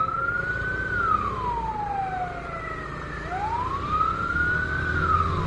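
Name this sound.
siren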